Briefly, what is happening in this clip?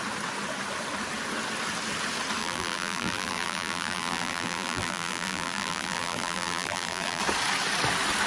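Creek water rushing over rocks and into pools.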